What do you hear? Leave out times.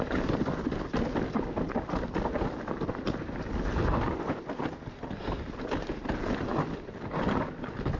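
Specialized Turbo Levo electric mountain bike ridden hard down a trail: tyres rolling over rough ground with a constant rattle and many sharp knocks from the bike, and wind buffeting the microphone in low gusts.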